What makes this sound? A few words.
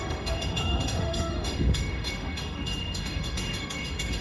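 train horn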